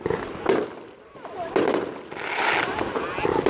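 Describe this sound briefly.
Fireworks display.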